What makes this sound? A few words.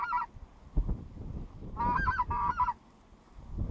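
goose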